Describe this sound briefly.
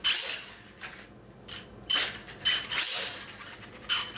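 Electric RC truck driven in short throttle blips on a hard floor: the motor and drivetrain whine up and down and the wheels spin on the floor, about ten quick bursts. A shake-down run to check for odd noises, and the owner judges it to be running well.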